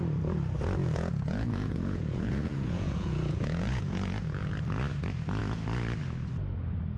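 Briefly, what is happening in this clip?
Racing quad engines revving hard, the pitch rising and falling again and again as they accelerate and shift.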